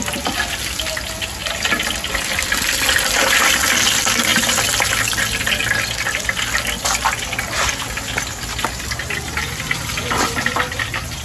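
Water running, as from a kitchen tap, with a few light knocks; it is loudest about two and a half to four and a half seconds in.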